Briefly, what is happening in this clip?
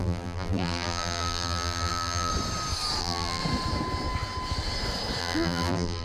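Wind and tumbling snow rushing over an action camera's microphone as a snowboarder is carried in an avalanche.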